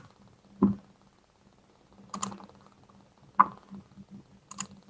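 About five faint, separate clicks from working a computer's mouse and keys, spaced roughly a second apart.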